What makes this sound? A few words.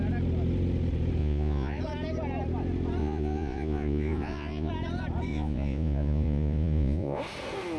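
motorcycle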